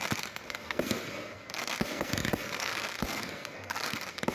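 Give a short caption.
Fireworks display.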